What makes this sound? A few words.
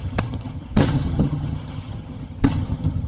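fireworks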